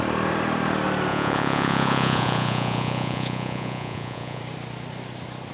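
Motorbike engine passing close by, loudest about one and a half seconds in, then fading steadily as it rides away down the path.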